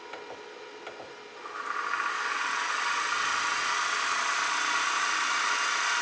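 Brushed vacuum-cleaner motor fitted with homemade ceramic-ball bearings packed with graphite grease, starting about one and a half seconds in on 12 volts from a lab supply and spinning up within half a second to a steady whirring whine.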